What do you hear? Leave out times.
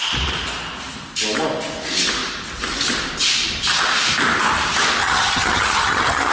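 Table tennis ball being struck back and forth with bats and bouncing on the table in rallies, a quick run of sharp clicks.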